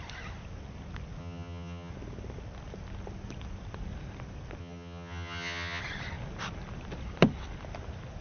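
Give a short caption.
Low water and hull noise around a kayak on open water.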